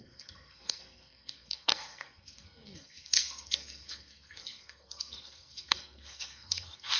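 Dry leaf litter crackling and rustling underfoot, with several sharp snaps of twigs or leaves, irregular, as the forest floor is walked over.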